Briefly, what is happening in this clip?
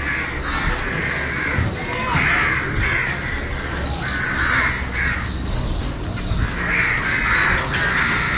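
A chorus of many birds calling from the trees, short harsh calls repeated over and over with higher chirps among them.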